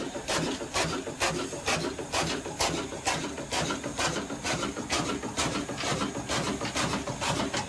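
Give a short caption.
Old horizontal diesel oil engine ('black engine') running steadily just after start-up.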